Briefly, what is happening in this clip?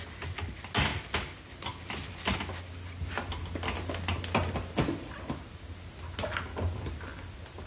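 Scattered light clicks and taps of plastic tubing and a plastic inline filter being handled, as the tube ends are pushed into the filter's push-in fittings.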